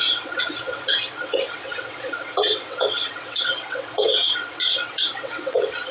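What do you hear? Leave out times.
A spatula scraping and knocking against a black wok while stir-frying diced onion, tomato and green chilli.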